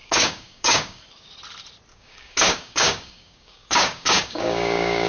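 Six loud, sharp strikes on wooden deck framing, coming in three pairs. Near the end a motor starts and runs steadily.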